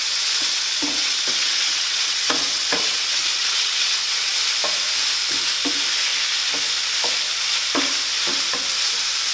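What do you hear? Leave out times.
Tofu, onions, mushrooms and bell peppers sizzling in oil in a nonstick frying pan.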